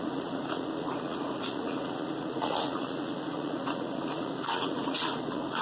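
Crisp potato chip being bitten and chewed, with four short sharp crunches, one about two and a half seconds in and three close together near the end, over a faint steady hum.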